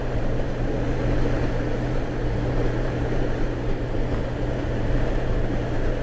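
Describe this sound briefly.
Honda GL1800 Gold Wing on the move: the flat-six engine's steady drone mixed with rushing wind and road noise, holding an even pitch with no revving or gear changes.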